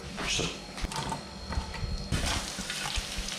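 Sliced garlic tipped from a wooden chopping board into hot olive oil in a frying pan, sizzling, with a few light knocks of the board and pan.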